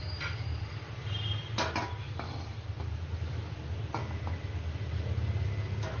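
Stainless steel wire skimmer clinking against a steel pan and tray about five times, some clinks with a brief metallic ring, as fried onions are lifted out of the oil and tipped out. A steady low hum runs underneath.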